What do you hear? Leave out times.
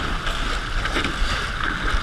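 Water rushing and splashing along the hulls of a Hobie 16 catamaran under sail through chop, with a few sharper wave slaps and wind rumbling on the microphone.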